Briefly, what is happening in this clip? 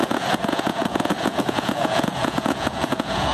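Fireworks display going off without a break: a dense run of rapid crackles, pops and bangs from aerial shells and ground fountains over a low rumble.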